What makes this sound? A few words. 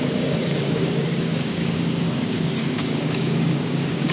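vehicle engine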